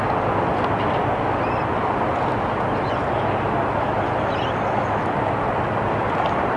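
Steady outdoor background noise with a few faint, high chirps over it.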